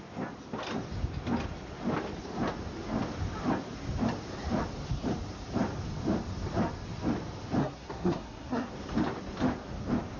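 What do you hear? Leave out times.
Steam locomotive working hard.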